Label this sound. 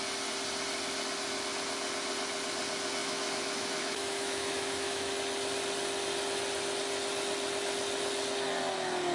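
pressure washer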